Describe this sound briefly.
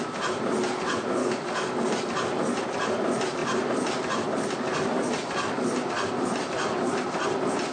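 Old Fairbanks vertical stationary engine running with its flywheels turning, giving a steady, evenly spaced mechanical clatter.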